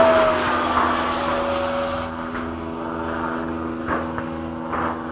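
FMS 80mm Hawk electric ducted-fan RC jet flying past: its fan whine is loudest right at the start, drops in pitch as it goes by, then fades as it flies off.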